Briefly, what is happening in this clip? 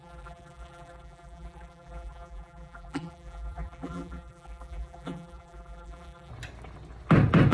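Pot of menudo stew simmering, with scattered small clicks and knocks of a stirring utensil against the pot.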